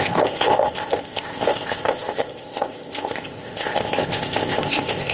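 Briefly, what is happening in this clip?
A dog eating from a bowl of chicken mush, rice and bone nubs: irregular wet chewing and slurping, broken by clusters of sharp clicks and crunches.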